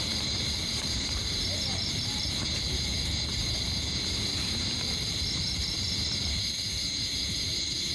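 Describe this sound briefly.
Night insects chirping: a steady high chirring, with pulsed trills coming and going and a regular fast high ticking.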